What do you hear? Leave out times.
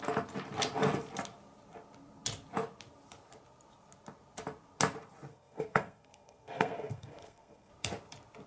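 Plastic K'nex rods and connectors clicking and snapping together as pieces are fitted by hand: irregular sharp clicks, with a few busier bursts of clatter.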